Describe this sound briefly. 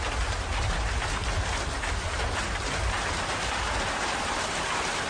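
Heavy rain falling and splashing on wet paving, a steady hiss with a low rumble underneath.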